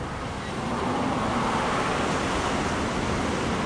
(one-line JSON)
{"title": "寧浦, Changbin Township - the waves and Traffic Sound", "date": "2014-09-08 14:35:00", "description": "Sound of the waves, Traffic Sound, Thunder\nZoom H2n MS+XY", "latitude": "23.23", "longitude": "121.41", "altitude": "13", "timezone": "Asia/Taipei"}